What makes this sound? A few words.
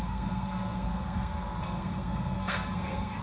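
room hum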